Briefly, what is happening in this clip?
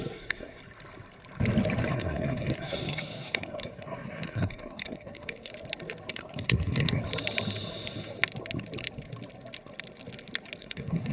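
Scuba diver breathing through a regulator underwater.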